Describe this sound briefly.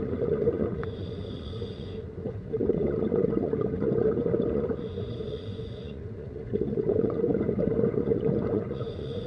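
Scuba diver breathing through a regulator underwater.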